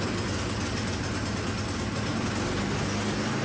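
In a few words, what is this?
snowblower engine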